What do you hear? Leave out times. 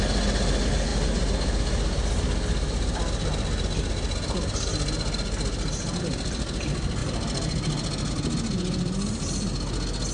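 CP class 1400 diesel locomotive running slowly past with its train, its engine's deep rumble growing loudest as it passes close, with a faint rising whine as it gathers speed.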